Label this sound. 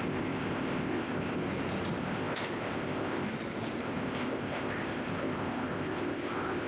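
subway train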